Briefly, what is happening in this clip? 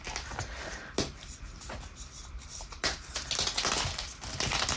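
Gym chalk powder and crumbled chalk lumps rubbed and crushed between fingers.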